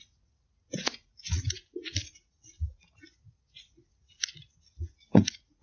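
Footsteps of a person walking on the forest floor, about two steps a second, each a short crackle with a low thud, the last few the loudest.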